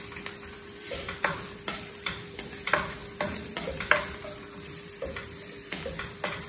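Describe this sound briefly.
Cumin, green chillies, ginger, curry leaves and dried red chillies sizzling in hot oil in a non-stick wok while being stirred. A plastic spoon scrapes and taps the pan at irregular moments, over a steady faint hum.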